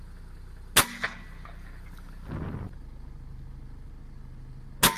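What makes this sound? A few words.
gunshot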